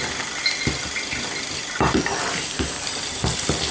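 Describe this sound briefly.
White plastic spatula stirring and scraping a crumbly flour, nut-flour, sugar and melted-butter dough in a ceramic bowl, with several sharp knocks of the spatula against the bowl.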